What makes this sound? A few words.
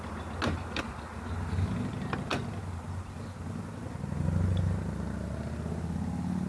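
fuel filler lid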